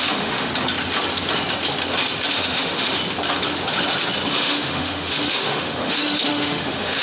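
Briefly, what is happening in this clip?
Hydraulic rock breaker on a Komatsu excavator hammering boulders: a continuous run of rapid blows over the excavator's steady diesel engine.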